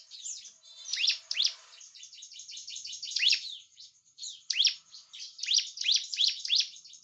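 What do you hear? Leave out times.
Bar-winged prinia (ciblek) calling.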